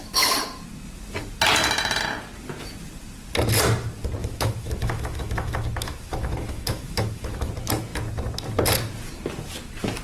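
A file rasping across a key blank in a few strokes, filing down the spot where a pin has just marked it. Then, from about three and a half seconds in, the blank is worked in a euro profile cylinder lock, wiggled and turned against the pins so they leave marks, with a run of metal clicks and knocks.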